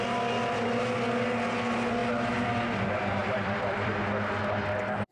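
Mini Miglia race cars' four-cylinder BMC A-series engines running hard as a pack of Minis passes, several engines blending into one steady note. It cuts off abruptly near the end, followed by a short swelling whoosh.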